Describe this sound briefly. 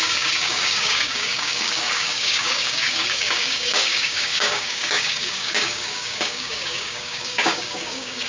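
Minced garlic frying in oil in a metal wok.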